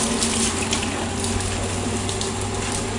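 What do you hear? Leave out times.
Steady crackling hiss with many fine ticks and a faint low hum underneath.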